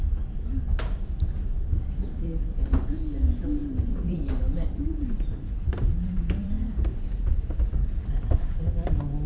garden, Chishakuin temple, Kyoto - rain, drops, crow, steps, murmur of people
gardens sonority
veranda, wooden floor, steps
Kyoto Prefecture, Japan, 1 November 2014